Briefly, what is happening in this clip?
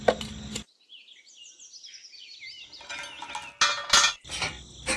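Clicks and taps of small handmade model parts being handled.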